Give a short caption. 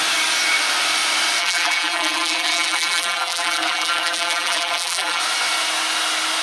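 John Frieda Volume Hair Blower running steadily on hair, a constant rush of air with a low hum under it.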